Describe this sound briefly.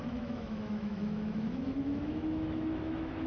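Motors and propellers of a 9-inch FPV quadcopter droning with a steady whine.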